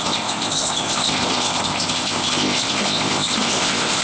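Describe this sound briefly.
Miniature park railway train running along its track, wheels clicking over the rail joints with a thin high squeal.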